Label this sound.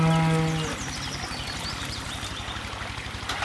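cow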